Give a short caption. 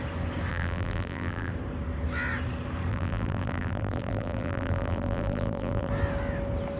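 Crows cawing.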